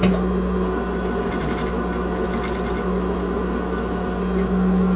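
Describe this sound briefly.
Sewing machine running steadily while stitching a small reinforcing square back and forth to secure a bag handle, its hum swelling a few times, with several sharp clicks.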